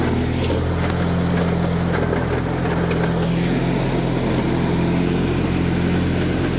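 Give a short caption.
Lawn tractor's 18-horsepower twin-cylinder engine running steadily with the mower blades engaged, cutting through weeds and brush. A few short knocks come through, with the engine note dipping slightly after them.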